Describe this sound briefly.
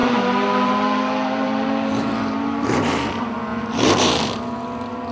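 Two Honda Civic drag cars' four-cylinder engines at full throttle, fading steadily as they pull away down the strip.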